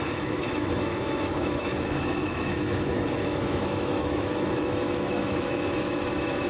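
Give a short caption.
CNC wood lathe running steadily, its cutter machining a wooden workpiece: continuous cutting noise over a steady motor whine.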